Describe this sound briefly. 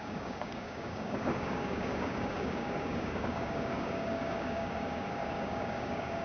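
Keikyu 600 series electric train running at speed, heard from inside the car: a steady rumble of wheels on rail with a steady whine from the running gear.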